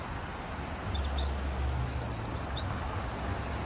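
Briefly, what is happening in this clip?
City street traffic on wet pavement.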